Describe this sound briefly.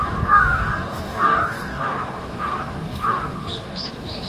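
Bull-headed shrike calling.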